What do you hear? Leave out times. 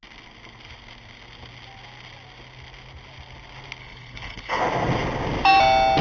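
Cabin audio from a car driving through heavy rain: steady rain and wet-road noise.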